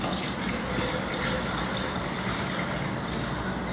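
Milk pouring from a glass bottle into a Thermomix mixing bowl, a quiet, steady trickle of liquid.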